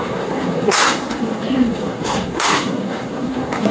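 Sharp, dry claps of a jukbi, the Korean Buddhist split-bamboo clapper, struck against the palm as a signal during the ritual: a light clap at the start, two loud ones about a second and nearly three seconds in, and a faint one near the end.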